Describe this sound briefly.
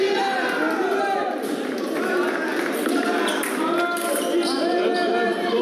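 Several voices talking at once in a large hall, indistinct and echoing.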